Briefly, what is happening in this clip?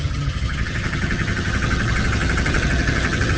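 Vehicle engine idling close by.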